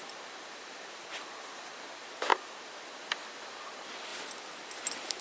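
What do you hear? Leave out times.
Light metallic jingling and clicking from a Wolfsspitz's harness and leash clip as the dog digs and moves about in snow.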